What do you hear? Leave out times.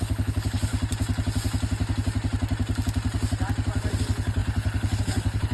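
Suzuki KingQuad ATV's single-cylinder engine idling close by.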